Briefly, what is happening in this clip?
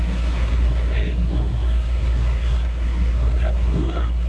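Inside a truck cab on a wet motorway: the diesel engine pulling in fifth gear with a steady low drone, over a constant hiss of tyres and rain spray on the flooded road.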